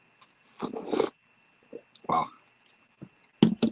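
Slurping tea up through a biscuit with its ends bitten off (a Tim Tam slam): a hissing suck about a second in, then chewing the tea-soaked biscuit, with a few sharp clicks near the end.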